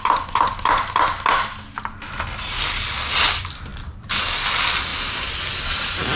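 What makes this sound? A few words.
pump sprayer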